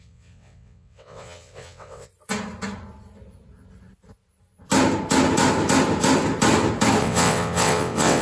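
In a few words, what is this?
hammer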